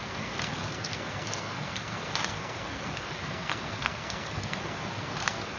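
Climbing hardware, carabiners and gear on the rope, clinking in short sharp clicks about once a second, over a steady rushing hiss.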